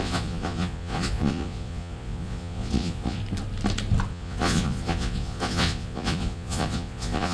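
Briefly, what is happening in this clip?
Hands squishing, poking and stretching green slime, its trapped air popping in quick, irregular little clicks and squelches.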